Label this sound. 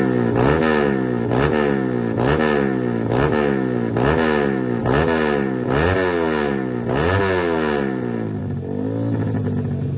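motorcycle exhaust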